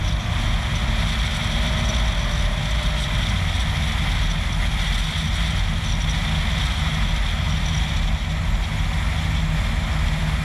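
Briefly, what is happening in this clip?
Vehicle cruising at a steady speed: a steady engine drone with tyre and wind noise.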